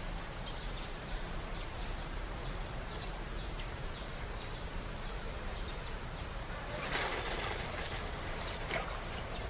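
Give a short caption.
Steady chorus of insects in riverside vegetation.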